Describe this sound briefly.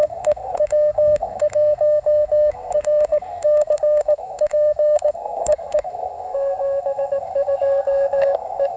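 Morse code (CW) from an amateur radio transceiver, its receive audio a narrow band of hiss: first a faint incoming station beeping.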